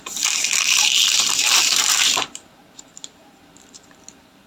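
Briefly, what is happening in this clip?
Crinkly plastic candy wrapper rustling and crackling as a sugar-coated sour tape candy is pulled out of its sleeve.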